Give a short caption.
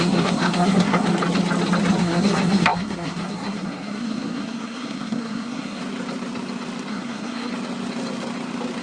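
Gillnet boat's engine running.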